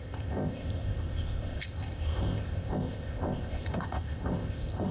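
Hands working through the dry, bare root mass of an air-layered kimeng bonsai, making short scratchy rustles about every half second and a few sharp clicks, two close together just past the middle.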